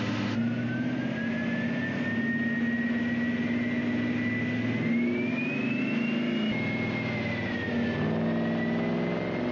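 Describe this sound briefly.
543 cubic-inch big-block V8 of a Plymouth Superbird running on a chassis dyno under throttle.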